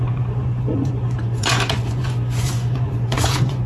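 Paper and a clear plastic ruler and protractor being handled on a desk: a few soft rustles and slides over a steady low hum.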